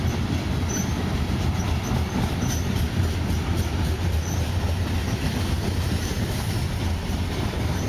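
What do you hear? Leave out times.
Freight train of loaded hopper cars rolling steadily past, a continuous heavy rumble with wheels clicking over the rail joints.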